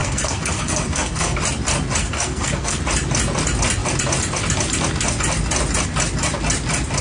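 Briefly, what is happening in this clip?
A clock ticking faintly, a fast, steady run of even ticks.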